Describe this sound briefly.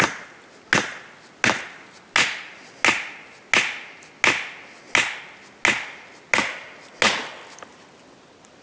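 Hammer blows driving a steel tent-pole stake into the ground.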